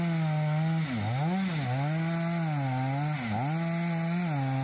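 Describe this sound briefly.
Two-stroke chainsaw cutting xà cừ (African mahogany) wood under load.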